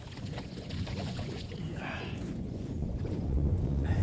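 Wind rumbling on the microphone and water lapping at the side of a small fishing boat on choppy water, growing louder in the second half.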